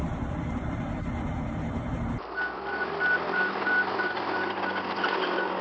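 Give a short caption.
Heavy diesel machinery running in three separate stretches. First a loaded logging truck's engine is heard.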